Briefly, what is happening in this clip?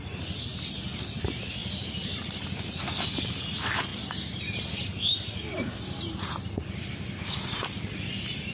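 Outdoor pondside ambience: many small bird chirps over a steady high hiss, broken by a few sharp clicks.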